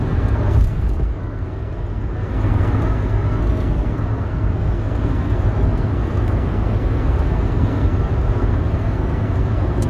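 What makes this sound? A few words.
car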